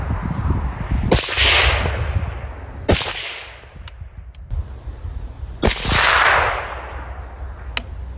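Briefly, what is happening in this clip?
Suppressed .223 AR-style rifle fired through an Anechoic titanium 223 suppressor.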